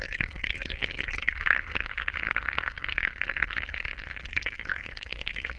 Houtrustweg, Den Haag - hydrophone rec of a little stream next to a drain
Mic/Recorder: Aquarian H2A / Fostex FR-2LE
The Hague, The Netherlands, 1 May 2009, 14:30